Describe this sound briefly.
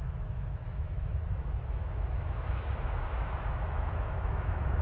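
Boeing 737-800's CFM56-7B turbofan engines at takeoff thrust as the jet climbs away: a steady deep rumble, with a roar and a thin steady whine that build and grow louder through the climb.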